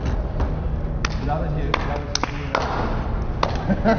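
A few sharp knocks and slaps, about five spread over two and a half seconds, as a gymnast works on a wooden balance beam, with indistinct voices in the background.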